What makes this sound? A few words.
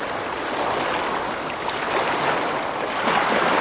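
ocean waves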